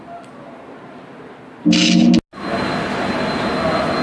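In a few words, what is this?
room tone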